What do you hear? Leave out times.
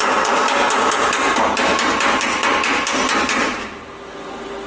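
Hammer and dolly on a sheet-steel repair panel at the bottom of a car door frame.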